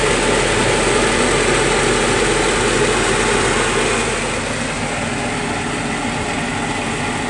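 Mushrooms, red peppers and onions frying in a pan, a steady sizzling hiss that turns a little quieter about four seconds in.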